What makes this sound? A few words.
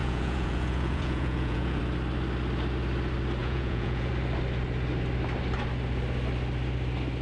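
steam train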